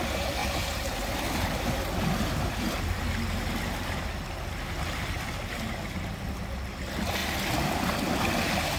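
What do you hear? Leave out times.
Small sea waves lapping and splashing against the rocks at the shore.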